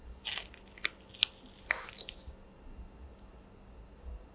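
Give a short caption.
A metal spoon scooping firm ice cream out of a wooden masu cup.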